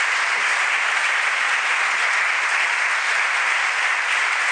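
Audience applauding, a steady round of clapping from a seated crowd.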